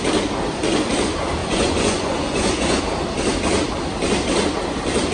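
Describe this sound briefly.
Freight train of container wagons passing close at speed, its wheels clattering over the rail joints in a fast, steady rhythm.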